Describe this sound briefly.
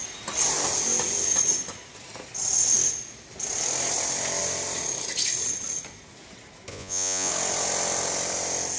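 Machinery running during a concrete roof-slab pour.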